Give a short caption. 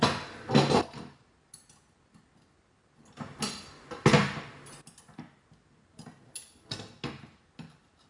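Irregular small metal clicks and light knocks as screws are fitted and tightened into the steel-tube frame of a balance ball chair stand, the tubes and rings clinking as they are handled.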